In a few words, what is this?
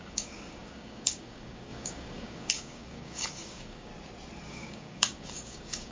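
sticker peeling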